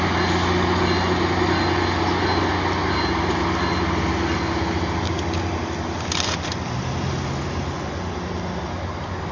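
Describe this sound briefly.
Heavy diesel engine idling with a low, even hum.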